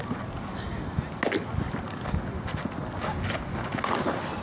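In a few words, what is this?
softball glove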